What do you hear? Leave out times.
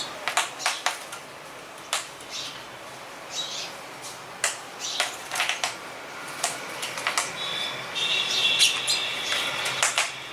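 A male house sparrow pecking at its own reflection in a mirror: irregular runs of sharp beak taps.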